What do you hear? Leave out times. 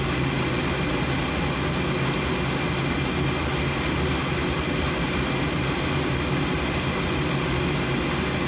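A Goodman gas furnace's draft inducer motor running steadily with a low hum during the pre-purge, while the hot surface igniter heats up before the gas valve opens.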